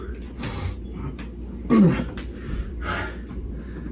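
A man breathing hard and out of breath after a wrestling match, with several heavy breaths. About two seconds in he gives a short grunt that falls in pitch as he pushes himself up to his feet.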